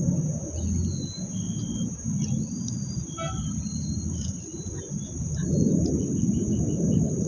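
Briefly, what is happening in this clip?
Outdoor ambience: a steady high insect drone with short bird chirps scattered through it, over a louder low rumbling noise that swells and fades.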